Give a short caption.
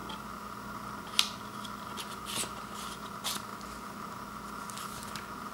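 Hands handling a cardboard CD digipak and leafing through its attached paper booklet: soft page and card rustles with a few small clicks and taps.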